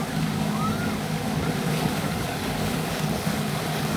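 Motorboat engine running at a steady low hum, with water and wind noise.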